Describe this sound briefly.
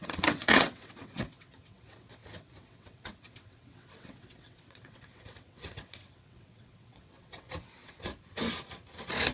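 Box cutter slitting the packing tape along a sealed cardboard box.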